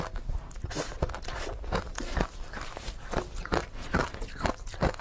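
Close-up crunching of ice coated in matcha powder as it is chewed, a steady run of soft crunches about two to three a second.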